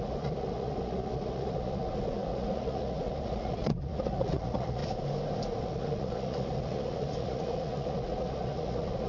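Tunnel car wash heard from inside the car: water spray and spinning cloth brushes beating on the windshield and body over a steady hum of the wash machinery, with a few sharp knocks about three and a half to four and a half seconds in.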